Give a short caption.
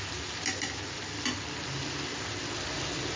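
Thick tomato curry base sizzling steadily in a metal pan while a metal spoon stirs it, scraping and clinking against the pan a few times.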